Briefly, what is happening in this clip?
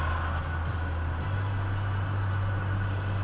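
Engine and road noise heard inside a car's cabin as it speeds up from about 15 to 25 mph. A steady low drone runs throughout, and its pitch steps down and back up a few times.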